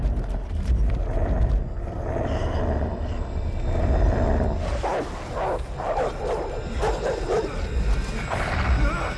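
Snarling and growling of an unseen hellhound over a deep low rumble, growing harsher in the second half.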